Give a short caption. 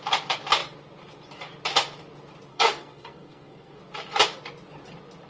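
Scattered sharp clicks and clatters of something being handled close to the microphone, about ten in all.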